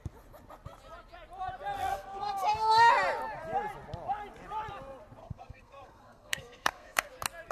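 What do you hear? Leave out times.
Voices shouting and calling on an outdoor soccer pitch.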